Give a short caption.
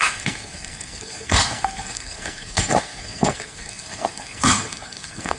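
Hand tools striking bamboo.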